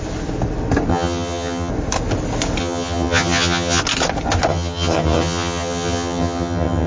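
Inside a Zastava 101 car: a run of sharp clicks and rattles, densest a little after the middle, over a steady low hum.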